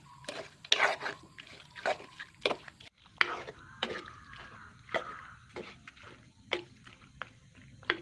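Wooden spoon stirring raw, spice-coated chicken pieces in an earthenware clay pot: wet squelching and sloshing of the meat with irregular knocks and clicks of the spoon against the pot.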